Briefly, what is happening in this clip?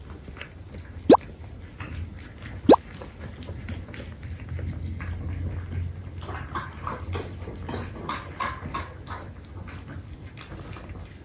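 Several cats eating soft cooked fish from metal bowls: wet chewing and licking with many small ticks and clicks.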